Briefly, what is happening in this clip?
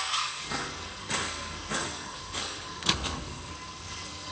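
Steel channel roll forming line running with a steady low hum and a thin high whine, broken by about six sharp metal clanks at irregular intervals.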